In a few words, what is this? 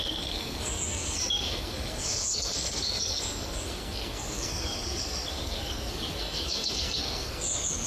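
songbird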